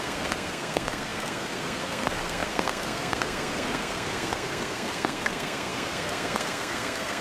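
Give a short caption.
Steady heavy rain falling on a tarp shelter, an even dense hiss of many drops.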